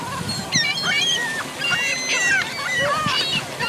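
Several gulls calling over one another in short, overlapping cries, over a low steady wash of lake water on the shore.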